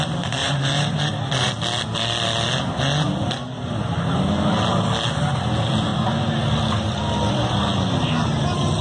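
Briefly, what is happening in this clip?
Demolition derby cars' engines revving up and down together.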